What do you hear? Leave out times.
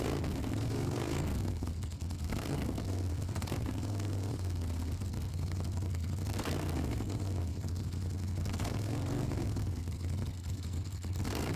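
Ducati Monster 1100's air-cooled L-twin running through an SC-Project CR-T titanium full exhaust.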